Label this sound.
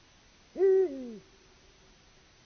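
eagle owl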